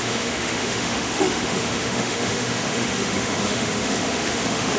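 Steady engine hum under an even rushing noise, with a faint knock about one and a half seconds in.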